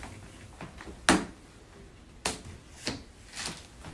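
A few separate sharp clicks and knocks, the loudest just over a second in: an aluminium rod and the plastic cage knocking together as the rod is pushed through the cage's holes during assembly.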